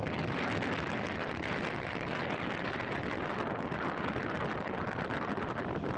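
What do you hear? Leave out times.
Loud, steady wind rushing over the microphone of a moving vehicle, with road and engine rumble underneath.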